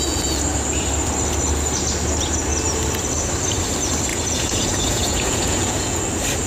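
Insects chirring steadily at a high pitch, with a few short chirps about half a second in and a low rumble underneath.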